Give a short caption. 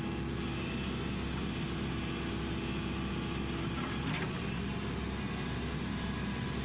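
Excavator's diesel engine running steadily while the machine digs, heard from inside the cab, with pitched tones from the engine and hydraulics that come and go as the controls are worked.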